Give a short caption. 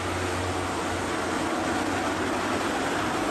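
Small twin-engine turboprop plane's engines running steadily on the ground.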